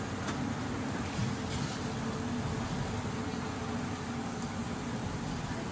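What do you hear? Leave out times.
Steady low rumble of a city bus, engine and running noise heard from inside the passenger cabin, with a faint even hum beneath and a few light rattles.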